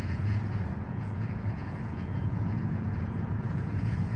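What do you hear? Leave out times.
Steady low rumble of a moving tram running along its rails, heard from inside the car.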